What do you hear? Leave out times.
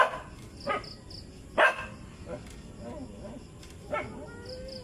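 A dog barking over and over in short, sharp barks, about twenty in groups with pauses between. A faint, high chirp pulses regularly underneath.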